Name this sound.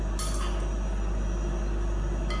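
eating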